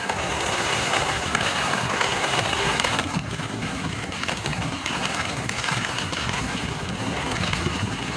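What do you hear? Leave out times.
Wind rushing over the camera microphone during a downhill ski run, with the steady hiss and scrape of skis sliding on packed snow.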